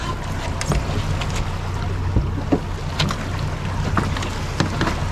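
Outboard motor idling with a steady low hum, under wind on the microphone and water noise, with scattered short clicks and taps.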